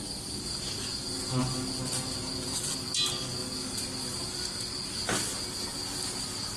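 Crickets trilling steadily on one high continuous note, with three short handling knocks against an aluminium pot, the loudest about two and a half seconds in.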